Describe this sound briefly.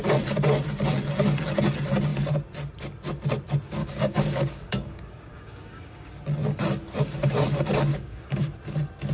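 A toothbrush scrubbing wet clumps of xanthan gum paste against a stainless steel mesh strainer, quick rasping strokes that work undissolved gum through the mesh.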